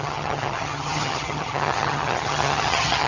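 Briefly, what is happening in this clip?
Wooden fishing boat under way: a steady low engine drone under water rushing along the hull and wind on the microphone.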